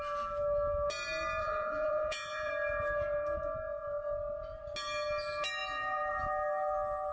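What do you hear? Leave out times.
Hanging brass temple bells rung by hand one after another: about eight strikes at several different pitches, each ringing on and overlapping the next.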